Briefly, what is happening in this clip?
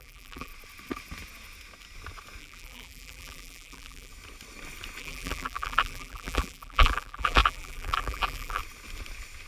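A sled sliding fast down a snowy slope: a steady scraping hiss of snow with repeated knocks and jolts.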